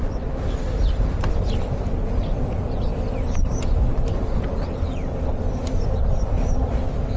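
Wind on the microphone and tyre rumble from a moving electric bike, a steady low rush, with a few short, high, falling bird chirps scattered through the middle and a few light clicks.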